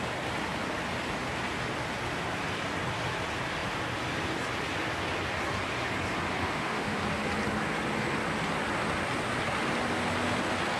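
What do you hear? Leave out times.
HO scale model trains running on the layout.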